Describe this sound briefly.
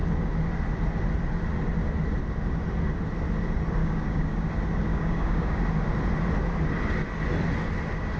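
Local train running along the line, heard from inside the car: a steady rumble of wheels on rail with a faint high whine.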